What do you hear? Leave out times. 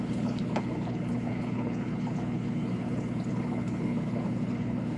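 Aquarium filtration running: continuous trickling, pouring water over a steady electrical hum.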